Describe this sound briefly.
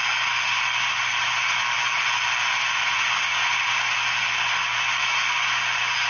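Hallicrafters S-38 shortwave receiver's speaker giving out steady band static and hiss with a low hum underneath, tuned to an empty stretch near the 80-meter ham band.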